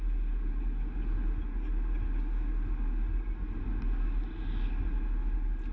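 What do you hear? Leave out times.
Astra GTC driving along steadily: a continuous low rumble of tyres on the road and engine. There are no gear changes or other distinct events.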